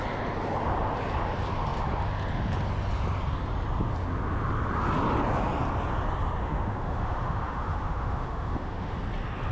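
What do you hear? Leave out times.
Steady rush of wind on the microphone and road noise from a bicycle riding a highway shoulder.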